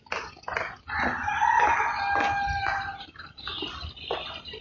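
A single long, drawn-out bird call lasting about two seconds, starting about a second in, with a few faint knocks just before it.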